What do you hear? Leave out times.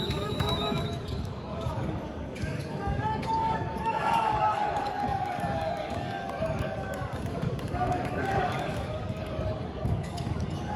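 Indoor volleyball play: the ball being struck and bouncing on the wooden sports-hall court, with repeated sharp impacts, a few short high sneaker squeaks and players shouting calls, all echoing in the large hall.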